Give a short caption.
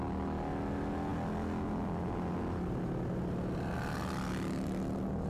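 Stage 2 Harley-Davidson V-twin motorcycle running steadily at highway speed through a 2-into-1 exhaust, with wind rush.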